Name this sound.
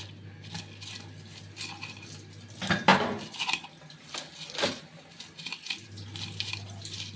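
mortar and pestle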